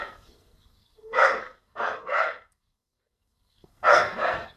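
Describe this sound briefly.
Young Staffordshire bull terrier barking: about ten loud barks in short bursts of one to three.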